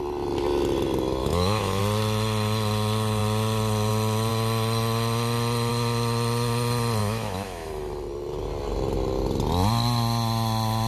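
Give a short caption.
Two-stroke petrol chainsaw cutting through tree roots and branches.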